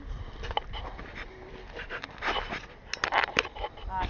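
Footsteps scraping on a rocky, gravelly trail, with scattered clicks of shoes on stone. The loudest steps come about two and a half and three and a half seconds in.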